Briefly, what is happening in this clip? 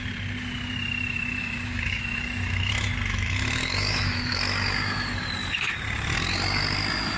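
Turbocharged Kubota tractor diesel engine running.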